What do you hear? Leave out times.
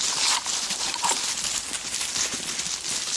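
Norrbottenspets puppies scampering and scuffling over dry fallen leaves, the leaves crunching and rustling under their paws.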